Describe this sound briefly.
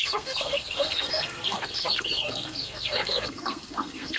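A flock of domestic chickens clucking busily and without a break as they feed on scattered grain, with many short, high calls overlapping.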